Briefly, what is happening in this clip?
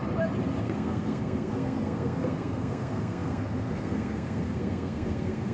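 A boat's engine running steadily: an even, unbroken drone with no change in pace.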